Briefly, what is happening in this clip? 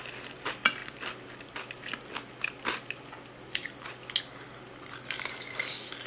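Close-miked eating of a crispy seasoned fried chicken drumstick: the crust crunches in irregular bites.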